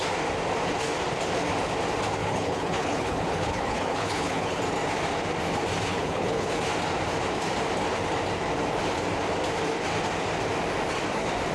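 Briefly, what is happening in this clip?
R160 subway train running at speed, heard from inside the front car: a steady rumble of wheels on rail, with a clickety-clack of wheels over rail joints and a steady hum underneath.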